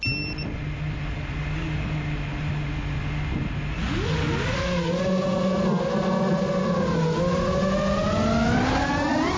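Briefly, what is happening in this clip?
FPV quadcopter's brushless motors and propellers.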